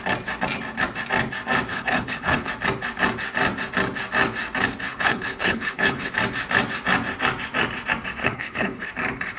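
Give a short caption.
A few knocks and clicks as bar clamps are set.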